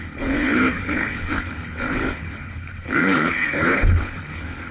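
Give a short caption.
Dirt bike engine revving up in several surges and easing off between them as the bike is ridden over a bumpy dirt track, with knocks and rattles from the bike over the bumps.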